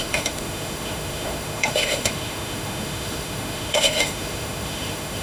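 Metal ladle clinking as broth is ladled from a pot into a bowl: three light clinks, each followed by a couple of smaller ones, about two seconds apart.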